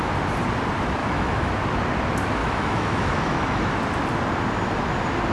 High Level Bridge, Newcastle, UK
First major bow-string girder bridge, built between 1847-1849.